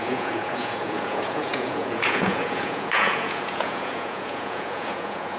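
A plastic draw ball being opened by hand to get at the paper slip inside, with two sharp clicks about a second apart midway, over a low murmur of voices in the hall.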